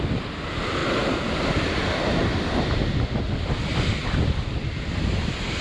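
Heavy ocean surf breaking and washing over a rock ledge, steady and loud, with wind buffeting the microphone.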